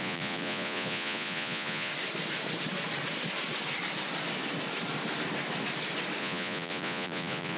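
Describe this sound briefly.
Durango & Silverton narrow-gauge train running along the track, heard from aboard: a steady noise of the cars rolling and clattering over the rails.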